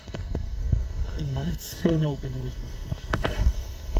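A man's voice speaking briefly in short phrases, over a steady low rumble of wind on the microphone.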